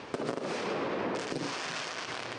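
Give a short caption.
Professional fireworks display: a dense, continuous barrage of aerial shell bursts and crackling stars, many bangs overlapping.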